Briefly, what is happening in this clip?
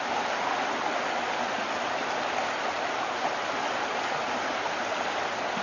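Steady rushing of a small waterfall pouring down a rock face.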